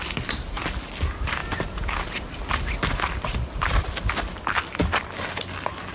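Footsteps on a dirt forest trail with twigs and debris: a run of irregular, sharp steps.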